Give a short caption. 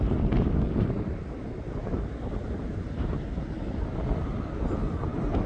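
Wind buffeting the microphone on an open ferry deck over the steady low rumble of the ship's engines.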